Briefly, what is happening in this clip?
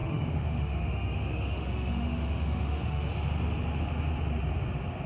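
City bus running along the road, heard from inside the cabin.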